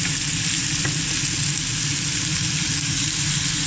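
Onion, carrots, green peas and snow peas sizzling steadily in hot oil in a deep frying pan, over a steady low hum.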